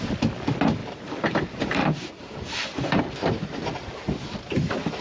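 Repeated knocks and clunks of a boat's removable table top being handled and seated onto its pedestal support. There are several sharp knocks of uneven strength, the loudest about two seconds in.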